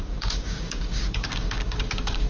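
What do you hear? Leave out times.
Computer keyboard typing: a run of irregular key clicks as a short command is typed.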